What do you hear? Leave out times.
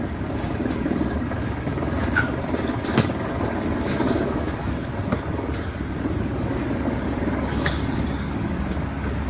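A motor running steadily with a low hum, with a few sharp clicks or knocks over it.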